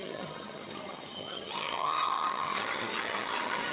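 Table tennis balls clicking off tables and bats in an indoor hall, with voices around. About two seconds in there is a loud, short high tone that rises in pitch, and the clicks come faster near the end as a rally starts.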